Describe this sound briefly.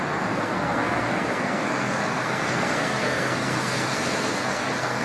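Steady noise of city road traffic.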